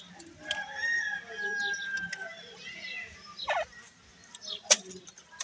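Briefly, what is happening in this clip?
Francolins giving faint, soft short calls and a thin drawn-out note.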